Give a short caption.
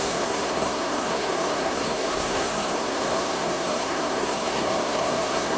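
Hot air rework station blowing a steady hiss of air, reflowing the solder joints of an SD card slot connector.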